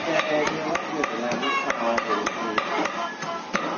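Heavy cleavers mincing goat meat and cartilage on a thick wooden chopping block. The strokes are rapid and uneven, about four or five sharp chops a second.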